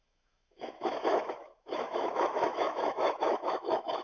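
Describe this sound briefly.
A hand tool worked rapidly back and forth against a wooden stick, rasping into the wood, in three runs of strokes with short pauses.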